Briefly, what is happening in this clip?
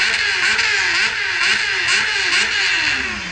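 Motorcycle engines running and revving, their pitch rising and falling several times as the bikes accelerate and ease off, over a steady low rumble.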